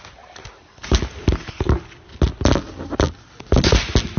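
A quick run of thuds on a hardwood floor, about two or three a second, starting about a second in and stopping near the end.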